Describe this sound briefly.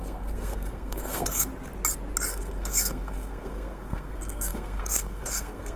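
Fork clinking and scraping on a ceramic plate while a person eats and chews fried instant noodles, with many small clicks.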